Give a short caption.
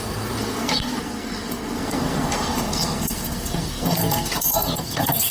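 A ring of keys jangling while a key is pushed into and turned in the lock of a steel Craftsman tool chest.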